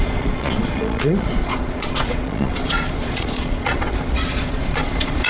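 Metal fork and serving utensil clinking and scraping on a ceramic plate as a whole grilled fish is filleted, in a scatter of short, irregular clicks over a steady low hum.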